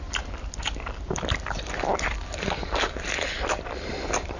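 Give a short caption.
A person chewing and biting mouthfuls of fried egg at speed, making many quick, irregular clicks and crunches. The eggs have gone a bit hard after sitting.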